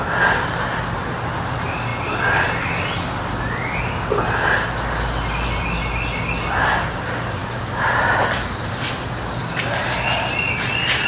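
A person breathing hard during push-ups and stretches, with a rush of breath about every two seconds. Birds chirp in the background.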